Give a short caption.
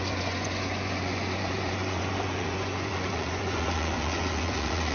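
Diesel engine of heavy earthmoving machinery running, a steady low drone with small shifts in pitch.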